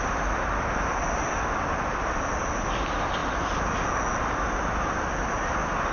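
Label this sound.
insects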